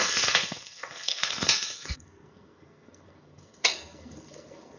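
Minced garlic sizzling in hot oil in a wok while a metal spatula stirs and scrapes it; the sizzle cuts off about two seconds in. One sharp knock near four seconds.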